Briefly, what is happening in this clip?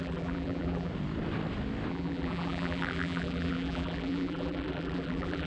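Racing engines running hard, their pitch rising and falling with the throttle the whole time.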